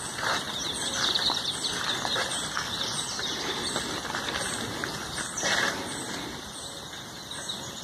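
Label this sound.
animal chirp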